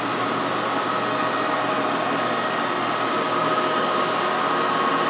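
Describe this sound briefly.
TOS Trencin SN40 lathe running with a steady mechanical hum.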